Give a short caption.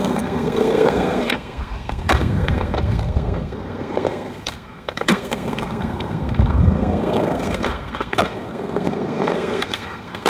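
Skateboard wheels rolling on concrete.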